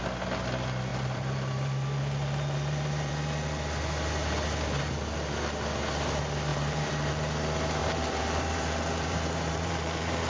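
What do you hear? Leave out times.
Formula Ford single-seater's engine heard from the open cockpit, running steadily at moderate revs. Its pitch rises and falls repeatedly with throttle and gear changes.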